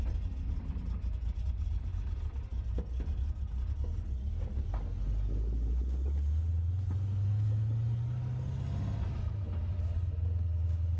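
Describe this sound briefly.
LS V8 engine of a swapped 1999–2004 Ford Mustang heard from inside the cabin while driving.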